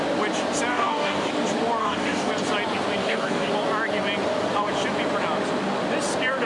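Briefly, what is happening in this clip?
A person speaking continuously.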